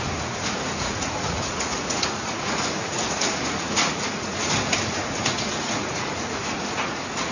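Volcanic ashfall: sand-laden rain pattering steadily on surfaces, with many small sharp ticks of grit landing.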